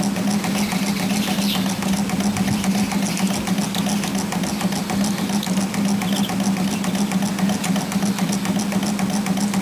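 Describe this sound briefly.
Small solar-powered Stirling (hot air) engine running steadily and driving a small piston water pump: a steady hum under a fast, even mechanical rattle, with a couple of sharp clicks.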